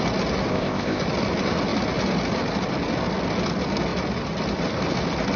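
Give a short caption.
Rain falling on the roof of a car: a steady dense hiss of many small drop impacts.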